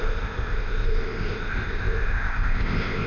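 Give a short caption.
Highway traffic rushing past, with wind rumbling on the microphone; the sound swells and eases as vehicles go by.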